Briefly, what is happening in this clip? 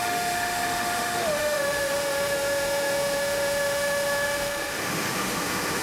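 Boss JE13 battery-electric forklift running its electric motors: a steady whine with hiss.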